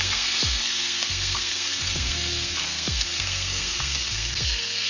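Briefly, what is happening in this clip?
Pork belly slices sizzling as they fry on a griddle pan over a gas burner.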